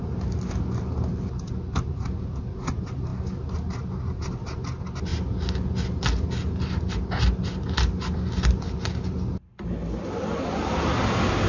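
Steel blade scraping and prying crumbling cork off a Birkenstock sole, in many quick, sharp crackling scrapes. Near the end a belt sander's motor starts up with a rising whine and then runs steadily.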